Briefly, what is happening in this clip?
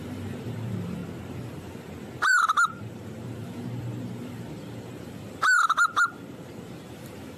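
Zebra dove (perkutut) cooing.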